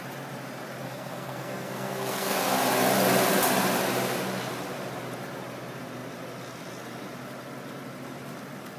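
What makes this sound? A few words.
tractor engine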